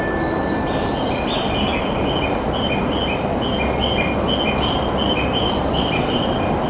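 Quick, high bird-like chirps, several a second and alternating between two pitches, over a steady low background rumble.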